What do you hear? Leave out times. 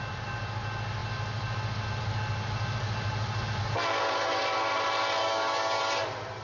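Union Pacific SD70ACe diesel locomotive approaching with a steady engine rumble that grows louder as it nears. Its air horn sounds long, long, short, long, the standard signal for a grade crossing. The last blast comes as the locomotive passes close by.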